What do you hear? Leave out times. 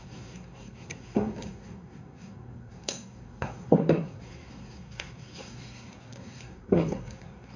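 Scissors snipping a paper pattern and being set down on a tabletop, with the paper pieces handled and pressed flat.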